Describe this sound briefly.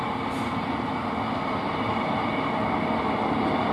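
A regional passenger train passing on electrified main line track.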